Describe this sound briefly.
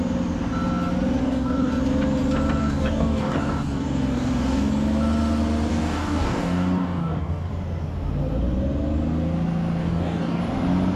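Hitachi ZW310 wheel loader's diesel engine running under load.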